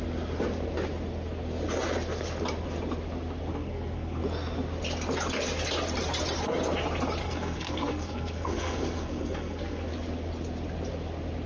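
Engine oil dripping and trickling out of a just-loosened oil filter. It spills because the filter's position gives the oil nowhere to drain. Scattered clicks of tools on metal come through it.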